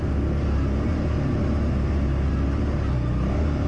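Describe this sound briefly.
CFMOTO side-by-side's engine running steadily at low trail speed, heard from inside the cab, its pitch rising and falling a little with the throttle. A few knocks come through as it rides over rough ground.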